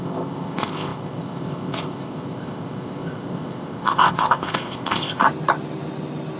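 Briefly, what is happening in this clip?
Hands packing and smoothing a wet salt crust over fish on a metal baking sheet: scattered short scrapes and clicks of salt and fingers against the tray, over a steady low mechanical hum.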